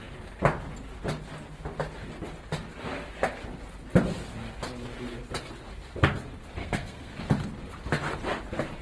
berlin, zionskirche, narrow stairway up the tower, squeaking leather jacket
Zionskirchstr., Berlin, Germany, 20 March 2011